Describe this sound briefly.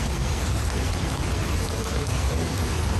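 Steady rain falling onto a river's surface and the bankside leaves: an even hiss sprinkled with countless small drop ticks.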